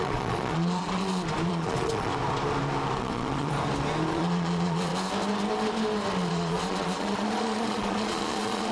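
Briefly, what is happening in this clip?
VW Polo rally car's engine at full effort, heard from inside the cabin.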